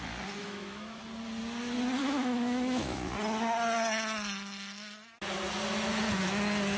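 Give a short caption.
Ford Puma Rally1 rally cars' turbocharged four-cylinder engines revving hard at speed on gravel, the pitch climbing and dropping with each gear change, across several passes that cut abruptly from one to the next.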